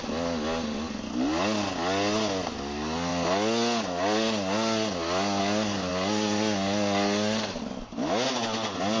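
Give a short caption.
Dirt bike engine being ridden off-road, revving up and down continuously.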